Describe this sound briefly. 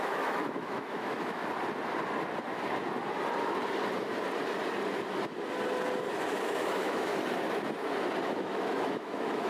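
A long freight train of hopper wagons rumbling along the track, with wheels clattering over the rails.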